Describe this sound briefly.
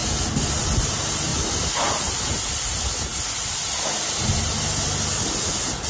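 Airless paint sprayer gun with a 517 tip atomising mist-coat paint onto a ceiling: a steady hiss that dips briefly now and then.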